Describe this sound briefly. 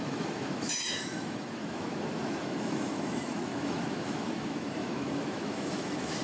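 Freight train of autorack cars rolling steadily past: the continuous rumble and rattle of steel wheels on rail.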